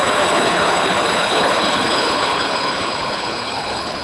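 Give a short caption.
A tram rumbling past on its rails and moving away.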